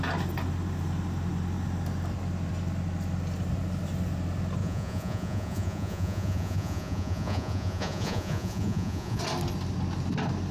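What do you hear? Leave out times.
JCB 3DX backhoe loader's diesel engine running steadily as it digs and loads earth. Separate clanks and thuds come from the steel bucket scraping the pile and dumping soil into a steel tipper trailer.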